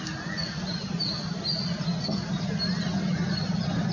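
Distant Airbus A320 jet engines at takeoff power, a low rumble growing steadily louder as the airliner rolls down the runway. Birds chirp over it in short high notes.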